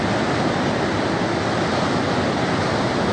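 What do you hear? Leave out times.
Ocean surf breaking on the shore: a steady rush of waves with no distinct individual crashes.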